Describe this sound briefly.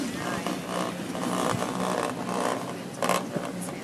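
Ski-slope outdoor ambience: faint, indistinct voices and handling noise close to the microphone.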